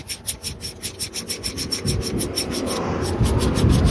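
Small hand ratchet with a deep 10 mm socket clicking quickly and evenly, about eight clicks a second, with a short break about three seconds in, as it runs down a worm-drive hose clamp on a coolant hose.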